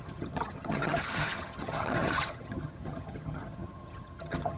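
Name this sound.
boat hull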